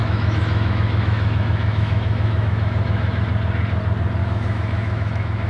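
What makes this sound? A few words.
freight train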